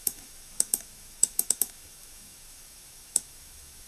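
Scattered keystrokes on a computer keyboard as a table cell is edited. There are a few quick clicks in the first two seconds, including a rapid run of four, then a single click later on.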